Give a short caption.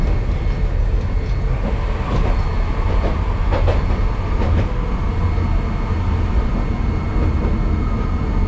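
Hankai Tramway streetcar running along its track, heard from inside the car: a steady low rumble of wheels on rail with repeated clicks from the rail joints.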